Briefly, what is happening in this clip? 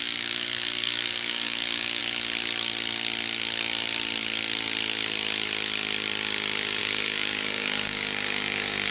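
Garden pulling tractor's engine running flat out under load, a loud raspy high-revving drone.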